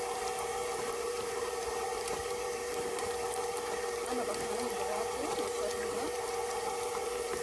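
Electric stand mixer running at a steady speed with a constant hum, its beater blending cubed mango and cream cheese in a stainless steel bowl.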